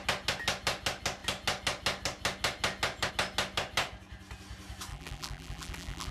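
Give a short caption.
Hand hammer striking hot steel on an anvil at a steady pace, each blow ringing.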